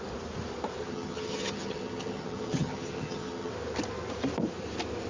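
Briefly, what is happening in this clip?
Honeybees buzzing in a steady hum around open breeder hives, with a few light knocks as the wooden hive boxes and lids are handled.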